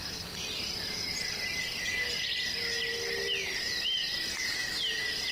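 Countryside ambience: a steady high-pitched insect trill with birds chirping over it, several short calls from about one and a half seconds in.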